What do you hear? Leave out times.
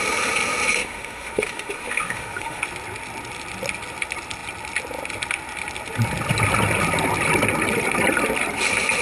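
Scuba diver breathing through a regulator, heard through an underwater camera housing.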